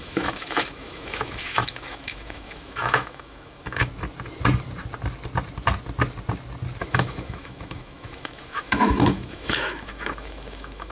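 Small hand screwdriver driving a screw that fastens the ZX81's circuit board into its plastic case: irregular light clicks and scrapes of metal on plastic, with a louder knock about nine seconds in.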